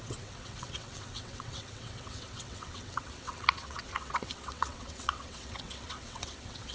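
Corgi puppy licking a yogurt cup clean: faint lapping with small tongue clicks, coming in a quicker run about halfway through.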